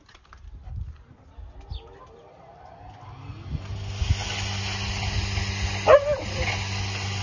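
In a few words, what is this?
grain crusher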